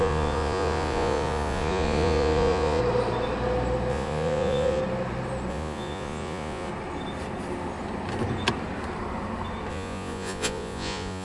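A motor vehicle running close by, heard from inside a parked car: a steady hum over a low rumble that fades about five and a half seconds in. Near the end come a few sharp clicks.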